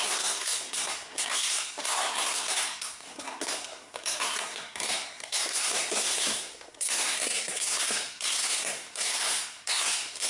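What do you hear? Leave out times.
Red model Bugatti toy car being crushed under the soles of Dr. Martens Jadon platform boots: a dense run of crackling, snapping and creaking of its body and parts as it is stepped on and ground down.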